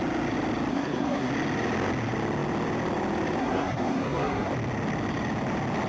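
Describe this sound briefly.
Off-road enduro motorcycle engine running loud and close while the bike rides a dirt trail, its note shifting up and down with the throttle.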